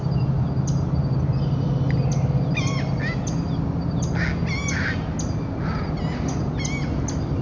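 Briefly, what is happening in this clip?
Great blue heron chicks giving short, sharp clicking calls from the nest.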